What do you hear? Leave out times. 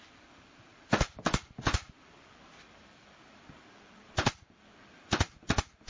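Pneumatic nail gun firing nails into a pine board: about eight sharp shots in quick little groups.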